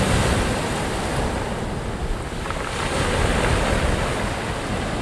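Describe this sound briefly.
Small waves washing onto a stony beach, with wind gusting over the microphone.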